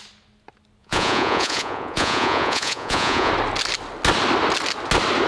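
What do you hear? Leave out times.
12-gauge pump-action shotgun firing buckshot.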